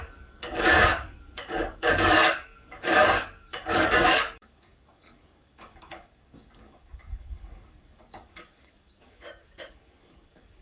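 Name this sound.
file; kitten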